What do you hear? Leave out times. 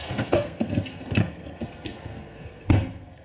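Clicks and knocks of objects being handled at a kitchen counter.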